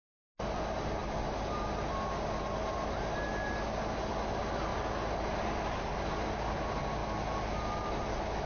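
Steady engine drone and road noise inside a semi truck's cab at highway speed, as picked up by a dashcam. It cuts in abruptly about half a second in.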